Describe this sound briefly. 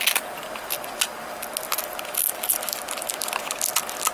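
Plastic Food Saver vacuum-bag film being peeled and torn off a cured epoxy-fiberglass frisbee, a run of crackling and crinkling.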